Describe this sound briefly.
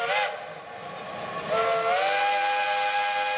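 Chime steam whistles of several geared logging locomotives (Shays and a Climax) blowing together in a string of long blasts, several chords overlapping. Each blast sags and wavers in pitch as it opens and closes.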